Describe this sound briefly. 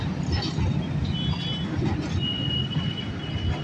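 Road traffic crossing a level crossing: motorcycle and jeep engines running, with scattered knocks as wheels go over the rails.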